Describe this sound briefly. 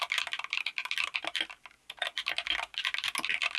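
Mechanical keyboard with Akko V3 Cream Blue Pro tactile switches on an FR4 plate in an aluminium case, fitted with SA-profile ABS keycaps, being typed on quickly.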